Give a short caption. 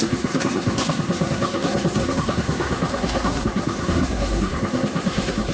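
Motor-driven sugarcane mill running steadily with a fast, even mechanical rhythm, with scattered sharp cracks as cane stalks are crushed between its gear-driven rollers to press out the juice for cachaça.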